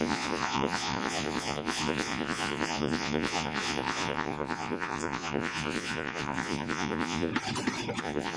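Pneumatic forging hammer running on a red-hot steel ring forging: a fast, even run of knocks, several a second.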